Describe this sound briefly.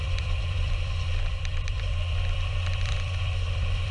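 Motorcycle engine and wind noise picked up by a camera on the moving bike: a steady heavy low rumble with the engine note slowly rising and falling as the bike runs through the bends.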